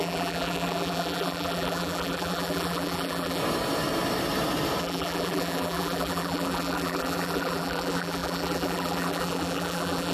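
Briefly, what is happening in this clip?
Handheld gas torch burning steadily, its flame a constant, unbroken noise.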